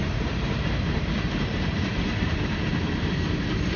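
Norfolk Southern manifest freight train's cars rolling past, steel wheels running on the rails with a steady, continuous noise.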